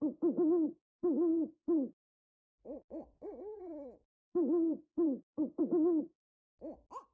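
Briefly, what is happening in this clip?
African wood owl hooting: quick runs of short hoots in repeated phrases, several ending in a longer falling hoot.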